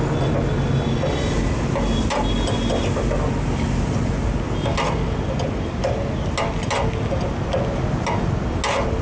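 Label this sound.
hand tools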